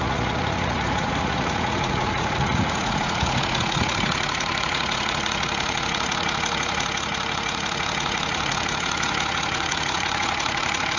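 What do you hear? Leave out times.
International DT466 7.6-litre inline-six turbo diesel engine of a 2002 International 4900 dump truck, idling steadily.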